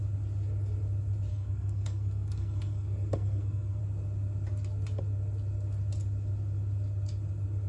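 Steady low machine-like hum with a few faint, scattered ticks.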